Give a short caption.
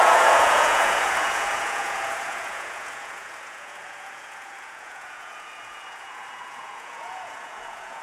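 Audience applauding after the chorus's singing ends.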